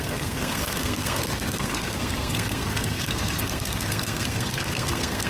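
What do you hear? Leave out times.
A steady rushing hiss like running water, with faint short high chirps scattered through it.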